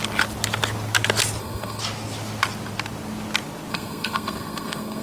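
About a dozen light, sharp clicks and ticks at irregular intervals, the loudest a cluster of three about a second in, over a faint steady low hum.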